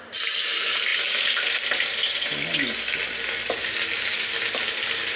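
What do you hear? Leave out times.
Sliced onions dropped into hot oil in a pressure cooker, sizzling.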